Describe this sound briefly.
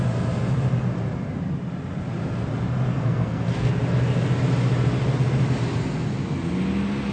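Four-wheel-drive SUV's engine working under load as it crawls through deep mud ruts. It holds a steady note.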